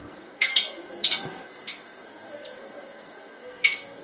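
Several light metal clinks with brief ringing, spread irregularly: a steel slotted spoon knocking against a metal kadai of heating oil.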